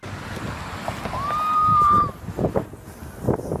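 Low, steady rumble with wind buffeting a handheld phone's microphone, broken by scattered knocks. A single clear high tone rises and holds for about a second near the middle.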